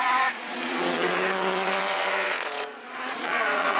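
Race car engines running at high revs as cars pass on the circuit. The engine note drops sharply in pitch about two and a half seconds in as a car goes by, and another engine's wavering note comes up near the end.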